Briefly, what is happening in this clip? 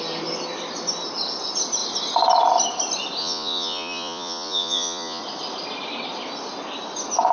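Great spotted woodpecker drumming.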